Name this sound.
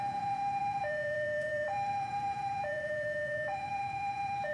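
level crossing alarm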